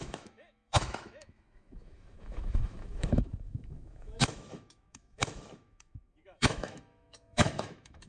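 Semi-automatic CZ Bren 805 rifle fired about eight times at steel targets, the shots roughly a second apart with a short gap after the third. Some hits leave a brief metallic ring from the steel.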